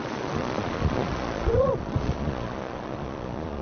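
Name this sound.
river rapids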